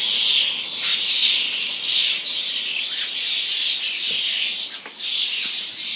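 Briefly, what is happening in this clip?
A flock of common starlings, many of them young birds just out of the nest, calling all at once: a dense, unbroken chorus of many overlapping short calls.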